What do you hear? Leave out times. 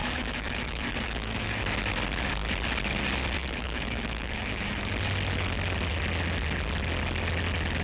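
Motor trike engine running hard at racing speed, heard from an onboard camera, with heavy wind noise rushing over the microphone.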